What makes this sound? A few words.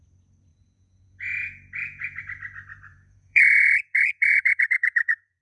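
bird call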